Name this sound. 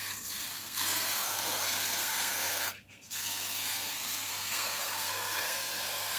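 spray can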